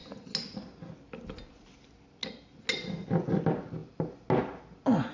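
Sharp metal clicks and clinks as a red AN wrench is fitted onto an aluminium AN fitting held in a socket, followed by softer scraping and handling sounds as the fitting is tightened.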